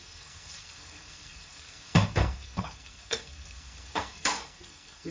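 Onions and spices frying gently in coconut oil in a wok, a steady low sizzle. From about two seconds in come about five sharp clinks and knocks as salt powder is tipped into the pan.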